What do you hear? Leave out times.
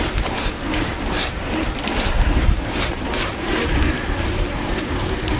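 Mountain bike rolling along a concrete-slab path: wind rushing over the camera's microphone and tyre rumble, with frequent short clicks and rattles from the bike.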